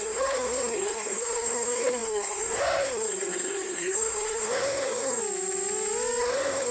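Brushless motors and propellers of an EMAX Nighthawk Pro 280 race quadcopter whining in flight, heard through its onboard camera; the pitch rises and falls with the throttle, with a sharp surge about two and a half seconds in. A steady high-pitched tone runs underneath.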